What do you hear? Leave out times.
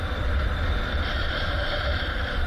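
Wind buffeting the camera's microphone: a steady, choppy low rumble with a steady higher hiss over it.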